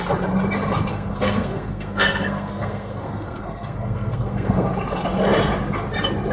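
Heavy diesel engines of a crawler dozer and tracked drill rig running steadily, with scattered sharp metallic clanks.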